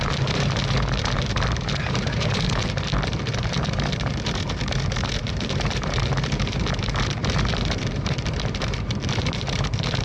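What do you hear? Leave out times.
Specialized Tarmac SL7 road bike on Roval Terra CLX wheels rattling over cobblestones: a continuous dense clatter of small knocks over a steady low rumble.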